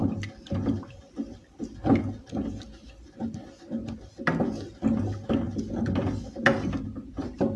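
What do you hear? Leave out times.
A wooden spatula stirring and scraping in an aluminium saucepan of heating milk, butter and sugar, with irregular taps and clicks against the pan. Stirring goes on without stopping so the clumped sugar dissolves.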